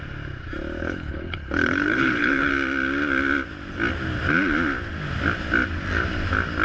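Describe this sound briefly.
Motocross bike engine heard from the rider's helmet, revving hard and falling away again and again as the throttle is worked over the jumps, its pitch rising and dropping in quick sweeps.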